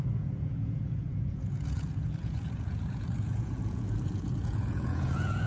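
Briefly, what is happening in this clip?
Classic American cars and pickups driving slowly past one after another, their engines rumbling low and steady.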